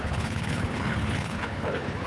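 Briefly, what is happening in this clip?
A faint sound under a short logo intro.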